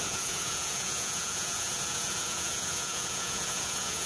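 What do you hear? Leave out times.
Horizontal bandsaw mill running and cutting through a teak beam: a loud, steady machine sound with a high whine over the motor.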